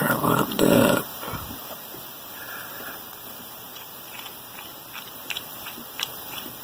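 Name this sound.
screwdriver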